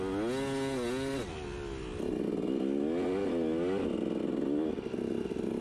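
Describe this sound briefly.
Dirt bike engine running at steady revs while riding.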